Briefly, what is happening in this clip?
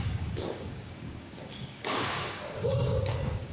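Badminton rackets hitting shuttlecocks.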